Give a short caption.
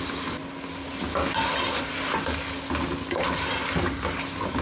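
Raw chicken pieces sizzling as they are stirred into frying masala in an aluminium pot. A wooden spoon scrapes and knocks irregularly against the pot.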